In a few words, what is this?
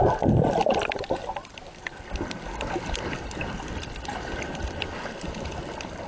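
water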